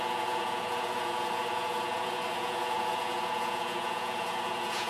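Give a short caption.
Force International knee mill, converted to CNC, running steadily: its spindle motor gives a whine of several steady tones over a constant mechanical hiss.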